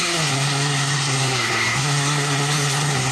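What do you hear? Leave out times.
Nitro (glow-fuel) RC engine, a modded BG Engines Fusion X3 EX with a tuned pipe, running on the bench during break-in. It holds a fairly steady speed with a few dips.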